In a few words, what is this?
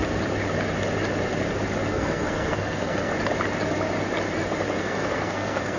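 fishing lure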